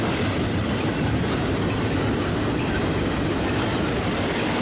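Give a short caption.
Double-stack container well cars of a Norfolk Southern intermodal freight train rolling past close by: steady, loud rumble of steel wheels on rail, with scattered clacks and occasional brief wheel squeals.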